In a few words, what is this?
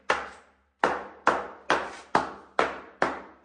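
metal plate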